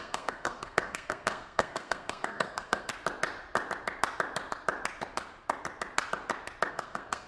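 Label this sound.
clapping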